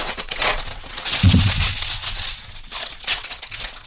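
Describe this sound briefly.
Baseball card pack wrappers being torn open and crumpled, a dense crackling rustle.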